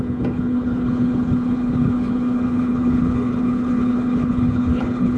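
Traeger pellet grill switched on high, its fan motor running with a steady, even hum over a rushing noise.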